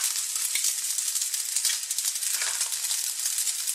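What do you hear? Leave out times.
Fried rice and a freshly cracked egg sizzling in a hot skillet, with a steady frying hiss.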